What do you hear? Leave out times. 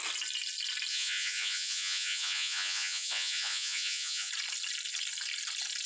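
Cooking oil sizzling as it heats in a metal karahi: a steady hiss with many small crackles.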